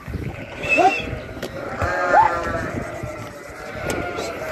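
A flock of sheep bleating, several calls overlapping, the loudest about two and a half seconds in.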